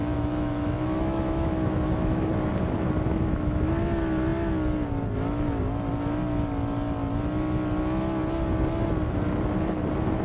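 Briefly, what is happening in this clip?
Winged sprint car's 410 cubic-inch V8 heard onboard at racing speed, running hard with a steady high drone.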